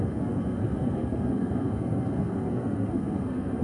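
Gas burners of a small kaowool-lined metal-melting foundry running steadily with a low, even rushing noise, lid on, during the furnace's first preheat firing.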